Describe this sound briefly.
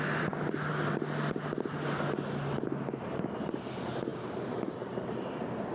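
Fireworks display: aerial shells bursting in a rapid, continuous string of sharp bangs over dense crackling, without pause.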